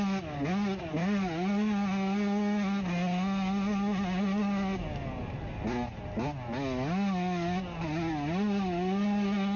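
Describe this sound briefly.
2003 Yamaha YZ125's single-cylinder two-stroke engine under way.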